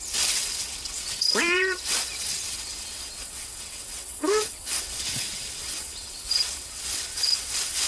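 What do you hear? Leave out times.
Countryside ambience: birdsong.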